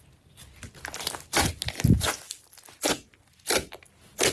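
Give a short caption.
Glossy slime being squeezed, stretched and kneaded by hand, giving runs of sharp, sticky clicks and pops.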